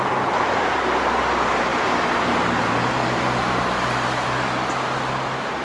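Steady road traffic noise from a multi-lane city street: a continuous wash of tyre and engine noise from passing cars, with a low engine hum underneath that fades near the end.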